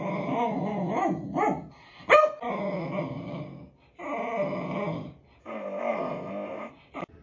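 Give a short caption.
A dog vocalizing.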